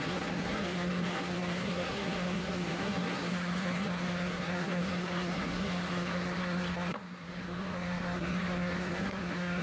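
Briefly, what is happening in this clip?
Shop machinery running steadily.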